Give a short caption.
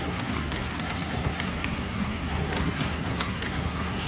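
Model railroad freight cars rolling past on the track: a steady patter of many small wheels clicking over rail joints, over a low steady hum.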